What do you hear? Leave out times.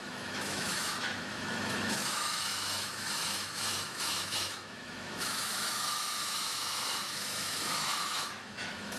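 Power saw machine cutting slits into a forged steel blank: a steady, loud metal-cutting noise over a motor hum, breaking off briefly several times.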